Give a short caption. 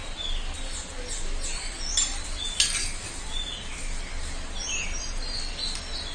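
Metal spoon clinking and scraping in a small steel bowl of yogurt.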